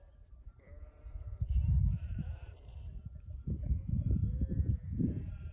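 Sheep in a grazing flock bleating a few times, ewes calling to lambs, over a low rumble that is loudest about two seconds in.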